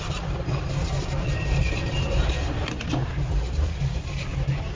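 Scraping and rubbing on a phone's bare mid-frame: a stick works along the frame's edges to lift old adhesive residue, then a cloth wipes across it, with a few small clicks of the frame being handled.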